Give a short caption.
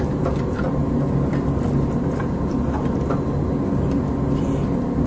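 A steady low mechanical hum from shop equipment.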